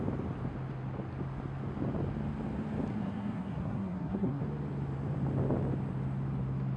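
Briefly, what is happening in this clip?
A slow procession of Chevrolet Corvettes passing close by, their V8 engines running at low speed over tyre noise.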